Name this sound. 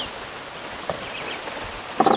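bird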